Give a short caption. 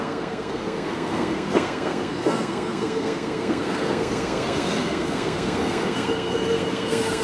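New York City subway train moving along a station platform: a steady rumble with clatter from the wheels and repeated short, high wheel squeals.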